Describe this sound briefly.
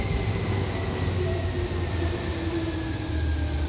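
Seibu old-type 2000-series electric train heard from on board: traction motor whine in several tones falling steadily in pitch as the train slows, over a low rumble of the wheels on the rails.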